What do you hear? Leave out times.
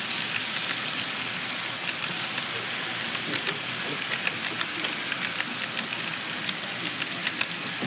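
HO-scale model freight train rolling past: a steady rolling hiss from the wheels on the track, with many rapid, light clicks.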